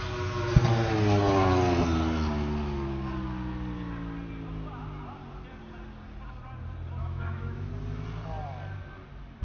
Lillingstone Dayrell with Luffield Abbey, UK - british motorcycle grand prix 2016 ... moto grand prix ...
moto grand prix free practice ... Vale ... Silverstone ... open lavalier mics clipped to clothes pegs fastened to sandwich box on collapsible chair ... umbrella keeping the rain off ... very wet ... associated sounds ... rain on umbrella ...
3 September 2016, 13:30